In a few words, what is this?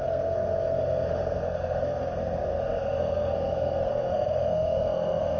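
air compressor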